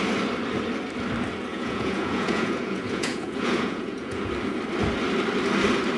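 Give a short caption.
Battery-powered Trackmaster toy train running: a steady whirring rattle from its small motor and plastic wheels on the track, with a couple of sharp clicks as toy engines are handled.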